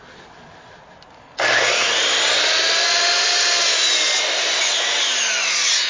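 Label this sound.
miter saw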